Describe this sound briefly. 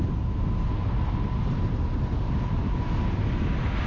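Wind buffeting the microphone as a CSC City Slicker 3.2 kW electric motorbike rides at a steady speed on the open road, with a thin, steady high whine from the electric drive underneath.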